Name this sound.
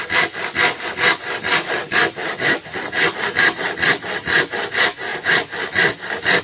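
hand saw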